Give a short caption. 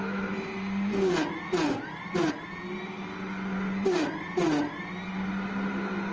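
An electric mini loader's electric drive and hydraulic motors whine with a steady hum while it pushes its bucket into a sand pile.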